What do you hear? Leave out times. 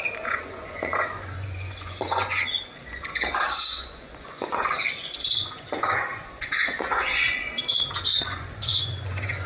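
Tennis rally on a hard court.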